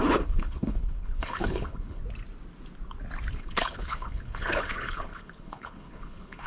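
Water trickling and sloshing along the hull of a Hobie foot-drive sea kayak under way, in irregular swishes about once a second, over the low piston rumble of the pedal drive.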